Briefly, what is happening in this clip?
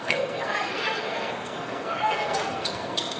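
A volleyball rally in a gymnasium: voices of players and spectators calling and cheering over one another, with several sharp smacks of the ball being struck, echoing in the hall.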